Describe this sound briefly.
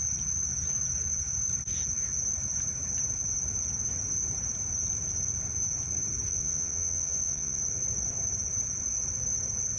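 Crickets trilling in one steady, unbroken high tone, with a low steady hum underneath.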